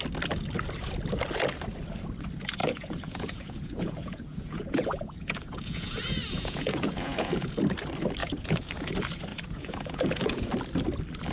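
Small waves slapping and knocking irregularly against the hull of a drifting Sea-Doo GTX jet ski, over a steady low rumble.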